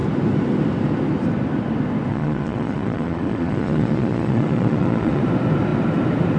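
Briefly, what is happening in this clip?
Jet airliner's engines and rolling noise heard inside the cabin as the plane moves along the ground, a steady loud noise.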